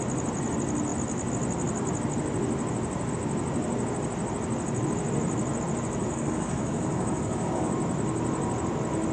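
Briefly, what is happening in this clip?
Steady low rumble of distant city traffic, with a constant high, fast-pulsing trill running above it.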